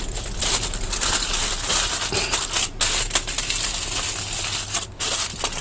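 Aluminium foil crinkling and rustling as it is folded and crimped shut into a parcel, a continuous irregular crackle.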